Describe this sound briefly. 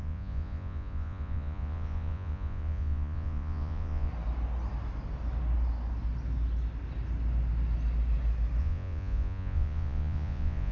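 Low rumble of road traffic on a highway.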